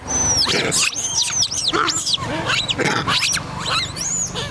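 Long-tailed macaques calling: a run of short, high-pitched squeals that rise and fall in pitch, several a second and often overlapping.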